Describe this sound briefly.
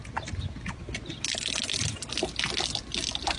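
A goat drinking from an outdoor tap: wet lapping and slurping clicks with water trickling.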